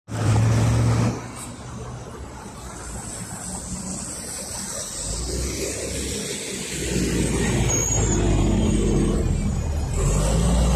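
NefAZ 5299-30-51 city bus with a Mercedes-Benz M906 LAG compressed-natural-gas engine, running as it drives past close by. A brief high squeal comes about seven and a half seconds in.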